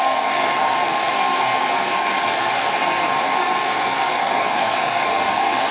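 Handheld blow dryer running steadily, a loud rush of air with a steady whine, drying wet paint.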